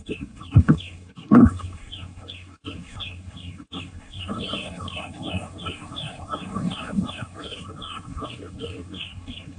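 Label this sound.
bird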